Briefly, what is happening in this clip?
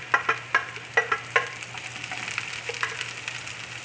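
Vegetables tipped into hot oil in a non-stick frying pan sizzle.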